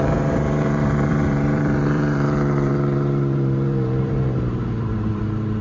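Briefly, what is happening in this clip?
Ford Explorer Sport Trac's 4.0-litre V6 through a new aftermarket Magnaflow exhaust, loud and raspy, heard from a car alongside as the truck pulls at quarter throttle.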